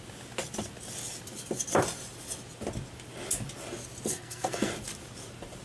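Scattered knocks and scrapes as the uncased Agilent E3632A bench power supply's metal chassis is handled and set down on a wooden block, then shuffled into place. One sharp knock about two seconds in is the loudest.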